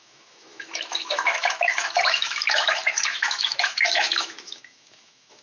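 Tap water running and splashing in a small sink for about four seconds, starting about a second in, as a safety razor is rinsed between shaving passes.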